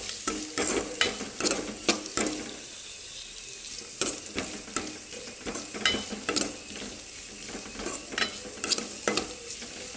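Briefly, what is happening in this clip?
Chopped onions sizzling as they fry in hot oil in an aluminium pot.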